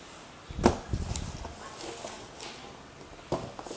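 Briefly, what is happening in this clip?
Cardboard box and its packing being handled.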